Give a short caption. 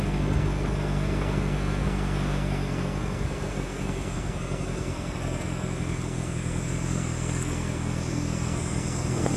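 Motorcycle engine running steadily while riding.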